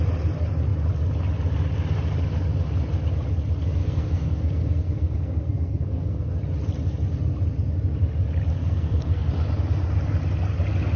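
Steady low rumble of wind on the microphone over calm sea water washing gently against a rocky shore.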